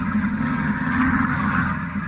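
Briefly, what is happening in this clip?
Kawasaki SXR800 stand-up jet ski's two-stroke twin engine running hard, its pitch rising and falling again and again with the throttle, heard from on board with water rushing and spraying.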